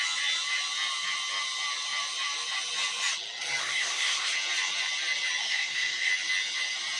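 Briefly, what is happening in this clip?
Handheld electric angle grinder with an abrasive disc grinding a steel sickle blade.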